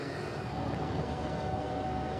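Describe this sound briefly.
John Deere S670i combine harvester running steadily while harvesting rice: engine and threshing machinery with several steady tones.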